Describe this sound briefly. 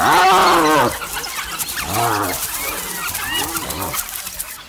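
African wild dogs and a spotted hyena scuffling, with three loud calls that each rise and fall in pitch, the first the loudest, over a scatter of short high chirps.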